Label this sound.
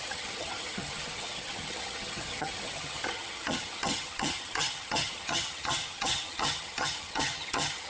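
tool strikes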